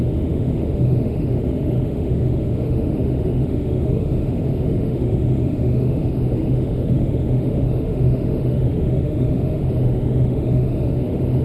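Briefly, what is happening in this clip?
Jet engines of a Boeing 747-400, GE CF6-80C2 turbofans, heard from inside the cabin at taxi power as a steady low drone with a constant hum.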